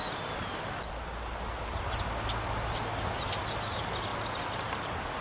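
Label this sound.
seedeater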